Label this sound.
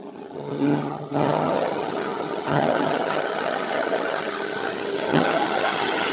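foam shredder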